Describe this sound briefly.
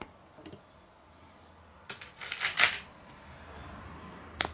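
K'nex plastic rods and connectors clicking as they are snapped together by hand.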